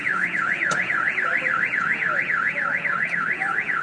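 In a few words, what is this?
car alarm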